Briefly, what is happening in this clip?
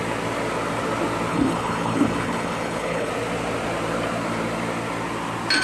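A few sharp metallic clinks, some with a short ring, from handling a lathe's cast-iron tailstock and the eccentric shaft set between its centres, over a steady hum in the workshop.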